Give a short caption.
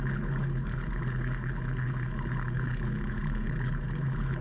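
The Rotax 800 V-twin engine of a 2019 Can-Am Maverick Trail 800 side-by-side running steadily, its drone holding an even pitch with only slight rises and dips.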